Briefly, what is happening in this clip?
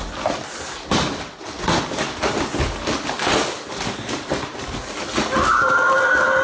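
Crumpled paper and foil wrapping being torn off and crinkled in fast, dense rustles and rips.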